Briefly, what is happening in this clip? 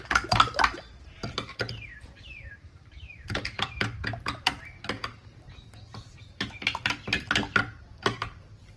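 Metal spoon clinking against a ceramic bowl as food is stirred.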